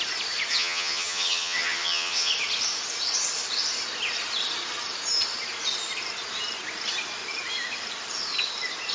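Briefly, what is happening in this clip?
Steady high-pitched insect buzzing.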